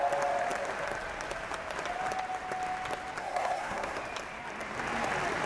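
Crowd applauding, dense clapping with a held cheer partway through; the applause swells again near the end.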